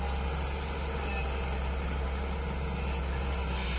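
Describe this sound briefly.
JCB crawler excavator's diesel engine running steadily under load as it digs and loads soil, a loud low drone throughout.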